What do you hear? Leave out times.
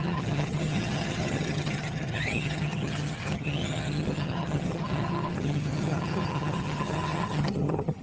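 Arrma Vorteks brushed RC truck driving fast on tarmac: steady electric motor and drivetrain whine over rough tyre rumble.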